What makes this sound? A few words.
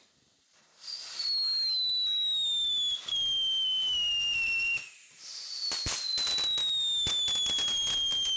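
firework fountain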